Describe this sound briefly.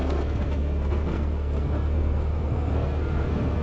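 Motor scooter being ridden along a road: steady engine and road noise with a strong low rumble.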